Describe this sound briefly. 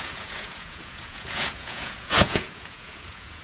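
Steady hiss of rain falling.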